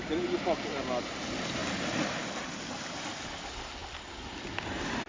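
Small waves breaking and washing up a sandy shore, with wind on the microphone; the sound drops out briefly near the end.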